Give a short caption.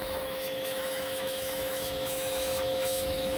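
Kärcher K5 electric pressure washer running, a steady motor whine under the hiss of the water jet spraying mildew off a plastic garden seat.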